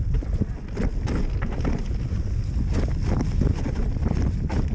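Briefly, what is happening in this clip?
Wind buffeting the microphone of a camera riding on a mountain bike, over the rumble and rattle of the bike descending a rough dirt trail.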